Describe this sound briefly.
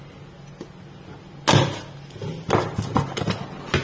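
A small cardboard box being handled and its seal stickers slit with a knife: scattered knocks, taps and scrapes of card and blade.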